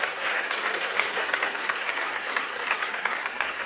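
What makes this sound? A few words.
audience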